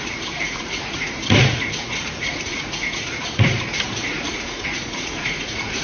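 Warmink mantel clock ticking steadily and faintly, with two sharp knocks about two seconds apart as the wooden case is handled and turned on the table.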